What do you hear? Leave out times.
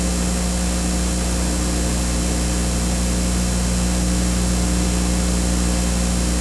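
Steady electrical hum with a layer of hiss, a noise floor with no game sound in it.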